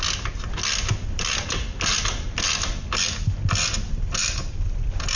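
Small socket ratchet clicking in repeated back-and-forth strokes, about ten in all, roughly one every half second, as it runs down a crash-bar clamp bolt.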